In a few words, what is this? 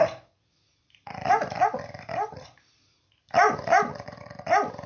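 dog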